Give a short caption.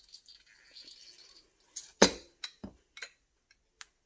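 Half a lemon squeezed in a hand-held citrus press, with short spells of squishing and dripping juice between pauses. Scattered sharp knocks of the press and the fruit against the blender cup and counter.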